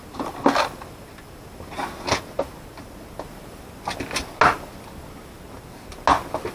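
A clear plastic parts-organizer box being handled and opened: irregular plastic clicks and clatter with small parts rattling, and two sharp clacks, one about four and a half seconds in and one about a second and a half later.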